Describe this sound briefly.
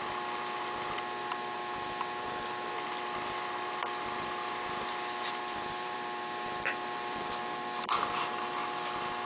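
Juvenile American alligator biting down on a mouse: several sharp clicks and snaps of its jaws, scattered and irregular.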